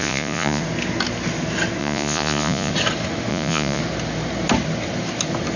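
Light clicks and taps of stiff plastic tool-changer carousel parts from a Bridgeport Torq-Cut 22 being handled and fitted together, with one sharper click about four and a half seconds in, over a steady low hum.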